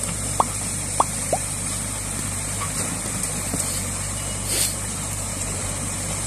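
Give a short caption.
Water gushing through a breach in a beaver dam and rushing down the stream, over the steady running of a mini crawler excavator's diesel engine.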